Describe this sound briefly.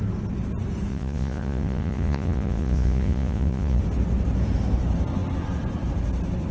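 Steady low rumble of background noise on a train platform.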